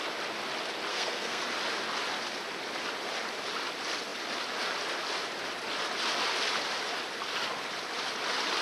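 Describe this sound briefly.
Sea water rushing and splashing along the hull of a sailboat under way, with wind on the microphone. The rush rises and falls gently as the boat moves through the swell.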